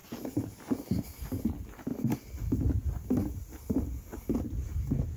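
Footsteps of a hiker walking along a wooden boardwalk, a steady run of dull thuds about two a second.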